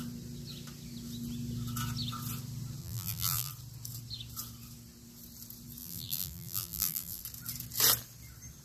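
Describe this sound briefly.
Scattered scrapes, crunches and clicks of a long-handled, foot-pressed bulb planter being worked into dry, hard soil. A low steady hum runs underneath, with a few faint bird chirps.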